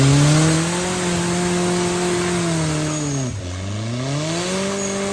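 An off-road car's engine revved hard and held at high revs for a few seconds. The revs drop sharply about three and a half seconds in, then climb and hold high again.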